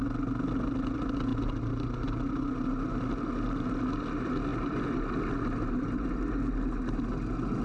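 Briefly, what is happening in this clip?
Racing kart engine running under load, heard from the kart's onboard camera, its note rising and falling slightly as the kart slows for corners and speeds up again.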